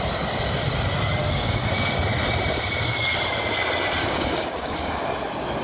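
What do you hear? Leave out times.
Boeing 767 twin jet engines on landing approach and touchdown: a steady jet roar with a high engine whine.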